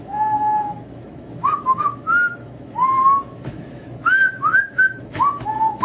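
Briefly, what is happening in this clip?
A person whistling a tune in short phrases of single notes, many sliding up into pitch.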